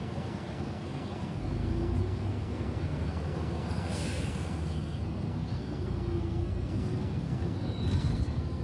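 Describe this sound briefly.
City bus running, heard from inside the passenger cabin: a steady engine and road rumble, with a few short bursts of hiss.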